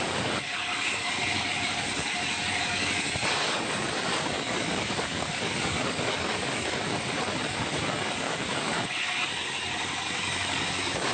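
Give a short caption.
Bandsaw running and ripping an acacia log lengthwise, the saw steady throughout.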